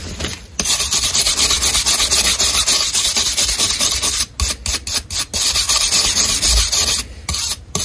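Brass wire brush scrubbing the steel rule of a Stanley combination square in quick back-and-forth strokes, scouring off rust loosened by an Evapo-Rust soak. The scratchy scrubbing starts about a second in and breaks off briefly twice.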